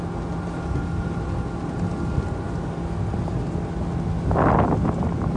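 Boat engine running at speed with a steady drone under a rushing, rumbling background. From about four and a half seconds in, gusts of wind buffeting the microphone become the loudest sound.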